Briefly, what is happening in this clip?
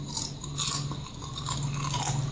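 Calbee Honey Butter potato chips being bitten and chewed, a run of about six crisp, irregular crunches. A faint steady low hum sits underneath.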